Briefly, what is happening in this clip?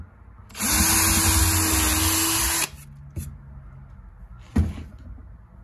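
Electric drill boring nail pilot holes through a wooden board into its feet.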